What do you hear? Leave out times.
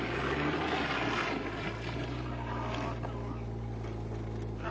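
An engine running steadily throughout.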